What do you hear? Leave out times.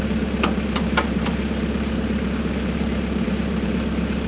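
Engine of a tracked snow blower idling steadily, with a few sharp metallic clicks from hands and tools working on the machine.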